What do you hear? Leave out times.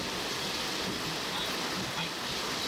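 Microburst winds driving heavy rain: a loud, steady rush of wind and rain.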